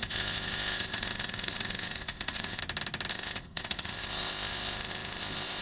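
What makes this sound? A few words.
door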